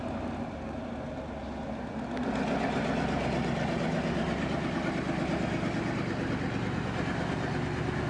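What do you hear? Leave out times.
Diesel engine of a lattice-boom mechanical truck crane running as the crane drives along the road, with a low steady hum and tyre hiss on the wet pavement.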